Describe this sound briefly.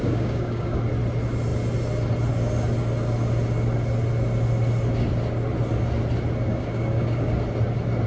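Busan Subway Line 1 train running along elevated track, heard from inside the front of the train: steady running noise with a strong low hum and faint high tones.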